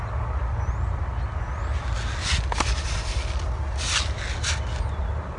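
Short rustles and scrapes of hands handling a paper seed packet and working soil while sowing seeds, over a steady low rumble.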